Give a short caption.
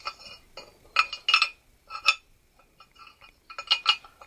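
Steel jaws and parts of an old four-jaw lathe chuck clinking against the chuck body as they are handled and fitted into its slots: scattered sharp metallic clinks with a short ring, in irregular clusters.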